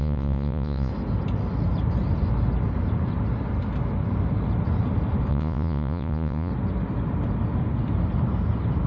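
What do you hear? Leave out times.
Steady low rumble of a car's engine and tyres on the road while driving at an even speed, heard from inside the cabin.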